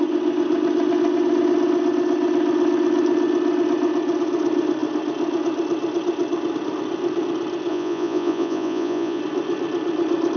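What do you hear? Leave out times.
Milling machine running a boring head, the boring bar cutting metal as the quill is fed down by hand: a loud, steady hum with a slight pulse.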